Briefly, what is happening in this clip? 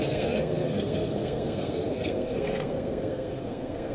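A steady low rumble, with short bursts of splashing and light clicks from wading along a boat trailer in shallow water.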